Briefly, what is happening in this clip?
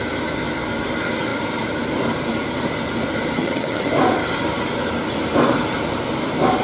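Steam tank locomotive pulling away with its train: a steady steam hiss.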